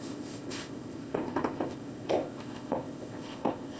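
A few light, irregular clicks and taps of a number 3 screwdriver being handled and set into the screws that hold the seat base to the chair's plywood seat shell, with a soft rubbing in the first second; the loudest click comes a little over two seconds in.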